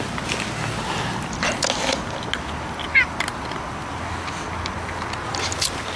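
Tabby kitten meowing in short calls, one about three seconds in, over scattered sharp clicks and crunches of a puppy eating dry kibble from a plastic tub.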